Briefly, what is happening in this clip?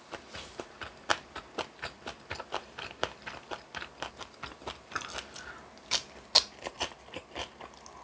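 A person chewing and crunching food close to the microphone, with many short crisp crunches and clicks at an uneven pace.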